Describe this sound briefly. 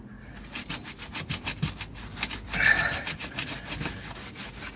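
Hands working a car tyre's bead on an alloy wheel without a machine: scattered knocks, scrapes and clicks of rubber and metal.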